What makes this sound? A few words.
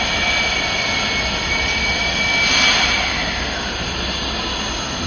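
machinery hum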